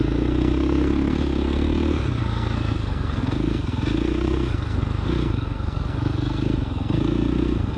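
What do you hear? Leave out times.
Dirt bike engine running while being ridden, its revs rising and falling as the throttle opens and closes.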